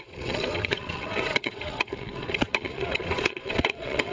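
Sports wheelchair rolling fast on a hardwood gym floor, heard from a camera mounted on its frame: a steady rattle and rumble from the chair, cut by irregular sharp knocks and clicks.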